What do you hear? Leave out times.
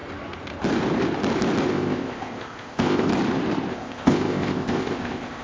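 Strings of firecrackers crackling in dense, rapid volleys.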